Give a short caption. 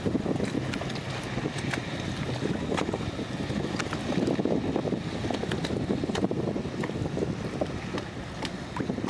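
Wind buffeting the microphone over open water.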